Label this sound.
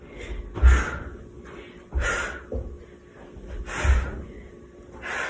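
breathing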